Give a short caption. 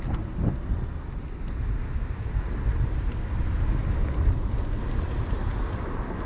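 Wind rush and tyre noise from riding a Kaabo Mantis electric scooter at speed.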